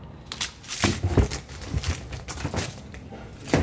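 Shoes in plastic wrapping and cardboard boxes being handled: irregular crinkling rustles and light clicks, the loudest just before the end.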